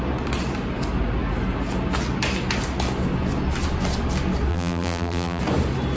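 Tarot cards being handled and drawn from a deck: irregular light clicks and flicks of card stock, over a steady low hum.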